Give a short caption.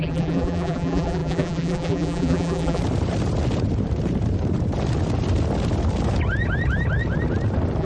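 A huge crowd running through a street: a loud, steady rumble and roar of many feet and bodies.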